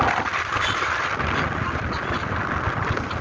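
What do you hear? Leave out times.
Wind rushing over the microphone on a moving motorcycle, with the motorcycle running underneath. The rush slowly eases off.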